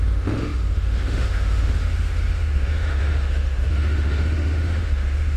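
Triumph Street Scrambler's 900 cc parallel-twin engine running as the motorcycle rides along a dirt trail, a steady low rumble.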